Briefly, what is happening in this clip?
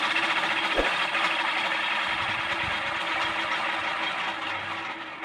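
Spin dryer of a twin-tub washing machine running on test with its newly fitted rubber bellow: the motor and spinning basket make a steady mechanical whir.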